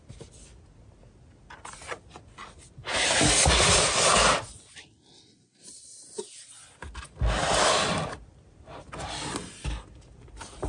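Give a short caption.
Stiff pages of a lift-the-flap picture atlas being turned one after another.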